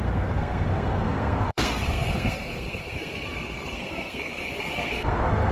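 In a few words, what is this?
city ambience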